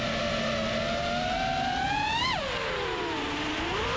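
FPV racing quadcopter's brushless motors and propellers whining over a steady rush of air. The pitch rises, drops sharply about two and a half seconds in as the throttle is cut, then climbs again near the end.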